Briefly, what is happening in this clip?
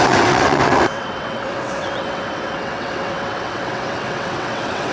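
Adelaide Metro 4000-series Bombardier electric train passing at speed.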